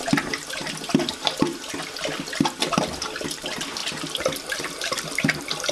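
Large dog lapping water straight from a running bathroom tap. Its tongue splashes in the stream with irregular wet strokes, a few a second, over the steady hiss of the tap running into the sink.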